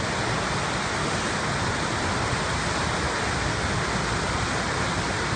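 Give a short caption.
Steady, unbroken rushing of running water, with no change in level.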